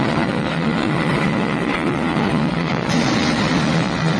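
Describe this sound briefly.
An R68A subway train pulling out of an underground station: a steady low rumble of its wheels on the rails.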